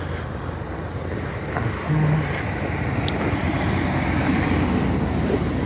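Pickup truck engine idling with a steady low hum that grows a little louder as footsteps crunch through the snow toward it.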